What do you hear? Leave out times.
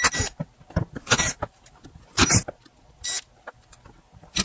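Cordless power driver running in short bursts, about seven in all, as it backs out the screws holding the subwoofer amplifier's heat-sink sections together, with small clicks between bursts.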